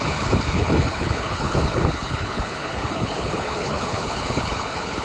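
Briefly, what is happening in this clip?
Steady rumble and faint whine of distant jet airliner engines running at the airport.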